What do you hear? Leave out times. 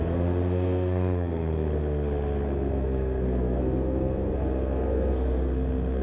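Paramotor engine and propeller running in flight, with wind rushing past.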